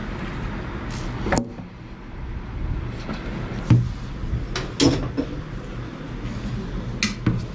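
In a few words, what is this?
hand tools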